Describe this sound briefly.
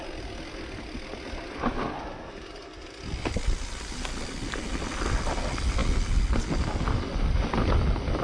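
Mountain bike riding down a rough forest trail: wind buffeting the helmet or handlebar microphone and the bike rattling and knocking over the ground.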